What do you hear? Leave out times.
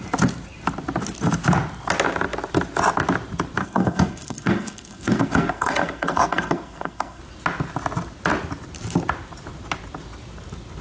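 Umbrella cockatoo's beak tapping, scraping and prying at the plastic lid of a pail as it tries to get it open.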